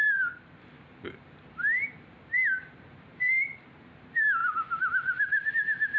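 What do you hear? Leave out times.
A person whistling.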